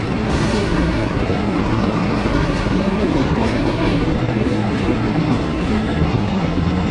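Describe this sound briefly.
A train moving through a station at close range, with a steady rumble.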